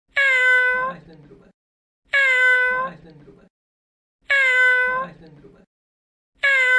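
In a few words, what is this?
cat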